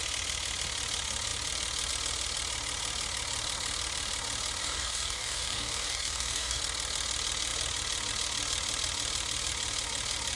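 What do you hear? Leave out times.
BMW M20B20 two-litre straight-six idling steadily after a cylinder-head repair.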